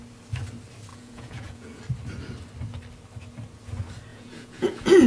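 Meeting-room background picked up by the dais microphones: a steady low electrical hum with scattered soft knocks and shuffles. About five seconds in comes one short loud sound that falls in pitch, the loudest thing here.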